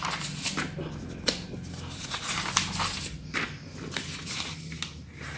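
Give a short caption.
Magazine pages being turned by hand: repeated papery swishes, crinkles and sharp flicks of paper, over a faint low hum.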